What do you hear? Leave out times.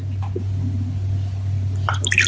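A wire whisk and bowls being handled in thick besan (gram flour) batter: a few scattered soft wet squelches and light clicks over a steady low hum.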